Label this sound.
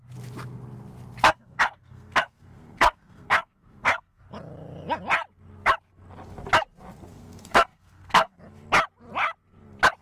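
dog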